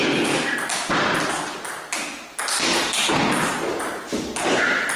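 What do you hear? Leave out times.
Celluloid table tennis ball being hit back and forth with bats and bouncing on the table during a rally.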